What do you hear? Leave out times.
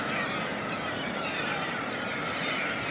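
Ocean surf washing steadily on a beach, under the constant calling of a large flock of seabirds.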